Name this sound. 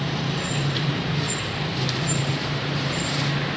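street noise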